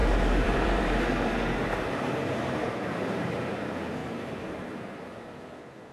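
Car road noise heard from inside the cabin: a steady rush with a low rumble. The rumble drops away about two seconds in, and the rush fades out gradually.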